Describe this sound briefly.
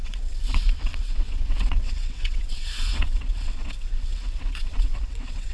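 A short shovel and gloved hand digging into wet tidal sand and mud for butter clams, with irregular scraping, gritty crunching and wet slapping strokes over a steady low rumble.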